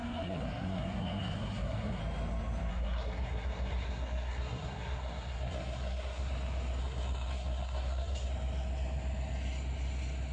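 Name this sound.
freight train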